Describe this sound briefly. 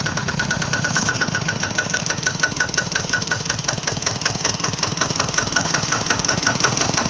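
Small engine of a model two-wheel tractor running steadily, a rapid, even chugging with a steady high whine over it.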